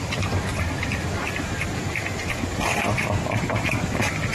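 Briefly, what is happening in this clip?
A pig eating dry pellet feed from a steel bowl: faint, irregular crunching and clicking.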